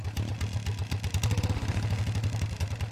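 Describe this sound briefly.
Vintage CCM four-stroke single-cylinder motocross bike running.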